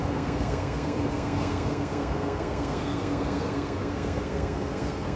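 High-speed rotary die-cutter for corrugated cardboard running, a steady low rumble with a constant hum and faint irregular ticks.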